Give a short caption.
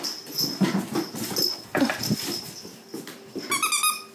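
A hyper puppy playing: scuffling and rough-play noises.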